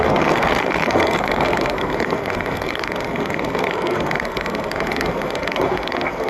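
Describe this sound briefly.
A vehicle crawls over a rough dirt and gravel track, heard from inside the cabin. The engine runs low under a constant crackle of tyres on loose stones.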